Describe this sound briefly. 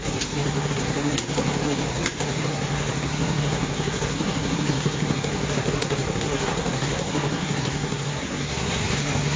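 Band sawmill running steadily.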